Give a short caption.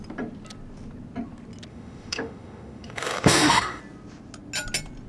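Spoons clinking and scraping against soup plates as a family eats alphabet soup, in scattered single clicks over a low steady hum.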